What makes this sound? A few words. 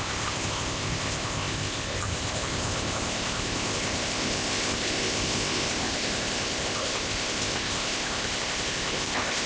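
rain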